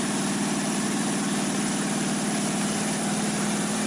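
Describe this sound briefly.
Freshly rebuilt Daimler-Benz OM442LA twin-turbo V8 diesel running on its first start after a complete rebuild, idling steadily.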